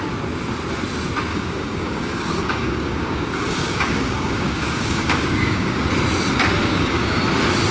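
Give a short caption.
Steam locomotive of Czechoslovak class 434.2 hauling passenger coaches, growing louder as it approaches, with regular knocks from the running gear and track.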